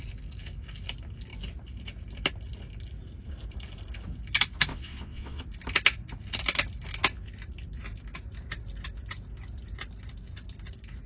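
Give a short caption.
Red fox chewing on a raw chicken leg: a long run of short crunching bites.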